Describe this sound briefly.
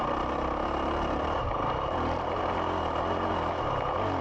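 Dirt bike engine running on a rough trail ride.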